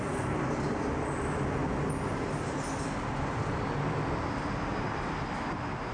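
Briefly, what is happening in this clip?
Twin-engine Boeing 757 freighter at takeoff thrust: a loud, steady jet roar through the takeoff roll and lift-off.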